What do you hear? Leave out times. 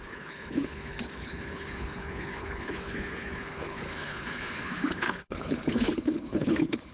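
A white plastic jerry can being tipped and handled to shake live mullet bait out into a hand: irregular knocks and rustles of the plastic, with water sloshing.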